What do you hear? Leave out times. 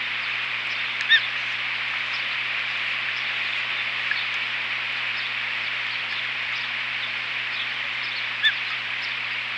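Ospreys at the nest: a few short, high chirps.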